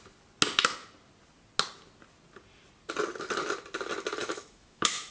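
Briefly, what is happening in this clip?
A utility knife blade cutting around a thin clear plastic water bottle, the plastic crinkling and crackling with sharp clicks.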